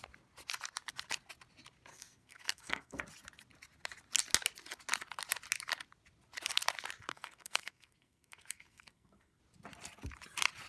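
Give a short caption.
Small plastic packaging pouches crinkling as hands handle and open them, in repeated short bursts with brief pauses between.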